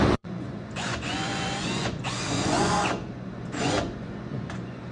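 Cordless drill driving screws in short runs of about a second each, its motor whine rising and falling with the trigger. Just before this, a louder stretch of mechanical clatter cuts off abruptly.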